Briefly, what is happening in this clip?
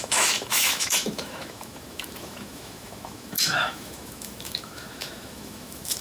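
Close-up eating sounds from boiled shrimp in butter sauce.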